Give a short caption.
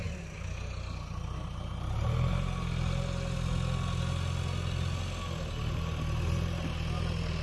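Diesel engines of a JCB backhoe loader and farm tractors running steadily.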